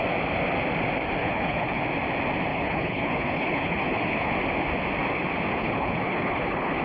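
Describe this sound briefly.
Waterfall pouring onto rocks, a steady, unbroken rush of water.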